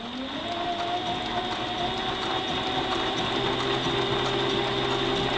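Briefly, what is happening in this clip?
Tandy Stitchmaster Pro leather sewing machine stitching through leather.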